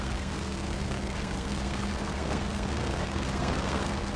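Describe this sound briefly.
Steady hiss with a constant low hum underneath, like the background noise of an old radio link or film soundtrack, and no distinct events.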